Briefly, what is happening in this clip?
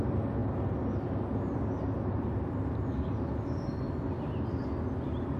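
Steady low machinery hum from a large bulk freighter passing close by.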